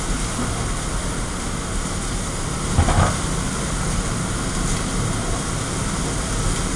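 Steady din of a commercial kitchen: the exhaust hood fan running with food sizzling on the line. A brief clatter about three seconds in.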